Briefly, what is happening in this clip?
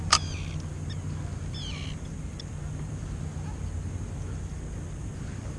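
Handling of a spinning rod and reel.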